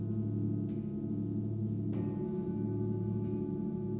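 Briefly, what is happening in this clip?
Tibetan singing bowls of seven-metal alloy, struck one after another and left ringing, their tones overlapping with a slow wavering pulse in the deepest note.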